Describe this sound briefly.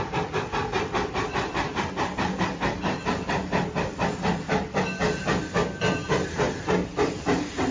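Narrow-gauge steam locomotive No. 5 approaching under steam.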